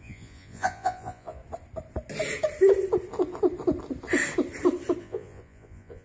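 A person laughing in quick, breathy bursts, loudest about two and four seconds in, dying down near the end.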